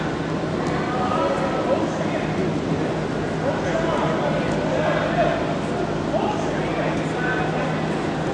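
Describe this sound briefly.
Background chatter of many people talking at once in a large room, with no one voice standing out, over a steady low hum.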